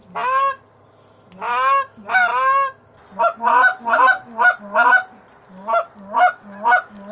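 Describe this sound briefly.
Loud goose honks and clucks, repeated over and over in fast runs with brief pauses.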